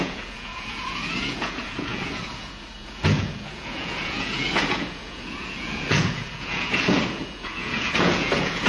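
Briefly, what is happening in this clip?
Remote-control car's motor whining, rising and falling in pitch in short surges as it speeds up and slows, with frequent knocks and clatters as the car drives and bumps about.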